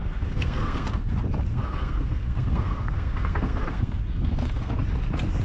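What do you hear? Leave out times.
Enduro mountain bike ridden fast down a rough forest trail. Constant wind buffets the microphone, tyres rumble over dirt, and the bike rattles with frequent sharp knocks as it hits roots and rocks.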